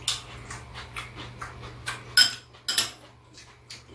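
Metal chopsticks and spoons clicking and clinking against bowls and dishes during a meal, a string of sharp irregular clicks with the loudest pair about two and a half and three seconds in.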